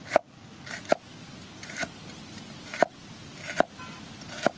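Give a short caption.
Cleaver chopping bitter gourd on a round wooden chopping board, each stroke a sharp knock of the blade on the wood.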